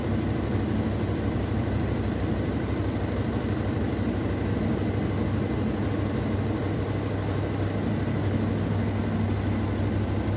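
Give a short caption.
Industrial multi-needle embroidery machine running, its needles stitching in a rapid, steady mechanical chatter.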